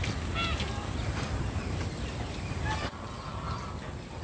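A goose honking faintly, several short calls spread over a few seconds.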